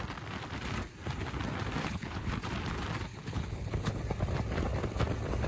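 Wind buffeting the microphone over the running engine and road noise of a TVS Apache RTR 4V motorcycle cruising at highway speed, about 80 to 90 km/h.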